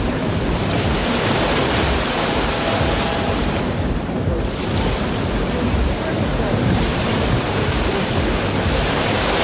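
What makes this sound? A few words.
ocean waves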